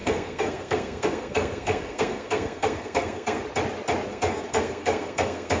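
Amada EM-series AC servo direct-drive turret punch press punching holes in sheet steel: a steady run of sharp strikes, about three a second.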